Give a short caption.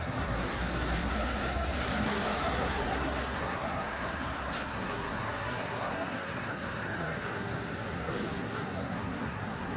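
City street traffic noise.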